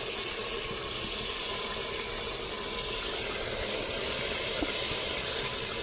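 Minced meat and masala frying in a steel pot, a steady sizzle as chopped greens are added by hand, with one light tap about four and a half seconds in.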